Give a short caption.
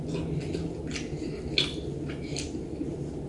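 Close-up chewing and lip-smacking on fried chicken: many small wet clicks, with a few sharper snaps among them.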